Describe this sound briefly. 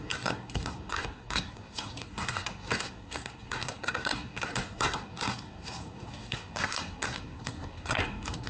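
A deck of tarot cards being shuffled by hand.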